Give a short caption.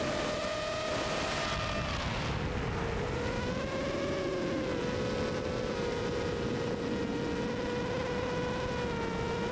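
The four Cobra 2000 KV brushless motors and propellers of a ZMR 250 racing quadcopter whining in fast flight, heard from on board. The pitch holds mostly steady, with a few short dips and rises as the throttle changes.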